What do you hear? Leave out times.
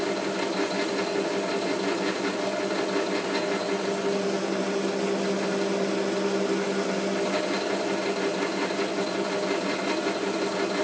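South Bend metal lathe running steadily under power, a constant hum from its motor and gearing, while a single-point tool takes screw-cutting passes on a thread.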